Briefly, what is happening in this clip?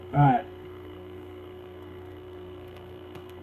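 Steady electrical mains hum with many overtones.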